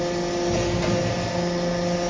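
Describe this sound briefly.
Hydraulic metal-chip briquetting press running, with a steady hum from its hydraulic power unit and a few sharp clicks or knocks.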